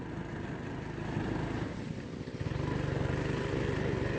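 Small go-kart engine running under way, quieter at first, then louder and steady from about two and a half seconds in.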